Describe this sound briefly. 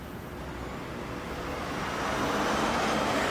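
A road vehicle passing by.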